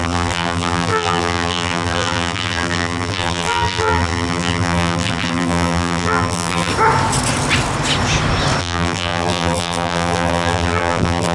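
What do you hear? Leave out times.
A dog barking intermittently, about half a dozen short barks, over a steady outdoor background with many sharp high-pitched ticks or chirps throughout.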